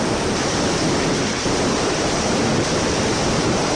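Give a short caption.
Ground firecrackers of a hand-lit mascletà going off in a continuous barrage. So many explode at once that the bangs run together into one steady, unbroken noise.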